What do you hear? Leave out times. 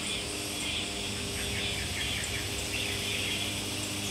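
Woodland ambience of many short bird chirps and calls scattered throughout, over a steady high-pitched drone and a low steady hum.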